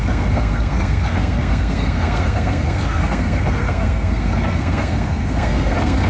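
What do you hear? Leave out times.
A diesel freight train crossing a wooden trestle.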